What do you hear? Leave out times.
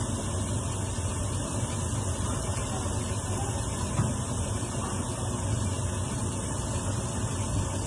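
Steady sizzling hiss of onion and cherry tomatoes frying in a pan while tomato sauce is poured in from a can and stirred.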